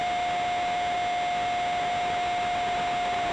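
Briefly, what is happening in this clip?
Brushless 70mm electric ducted fan at full throttle, picked up by the aircraft's onboard microphone: a loud, steady, high whine over rushing noise.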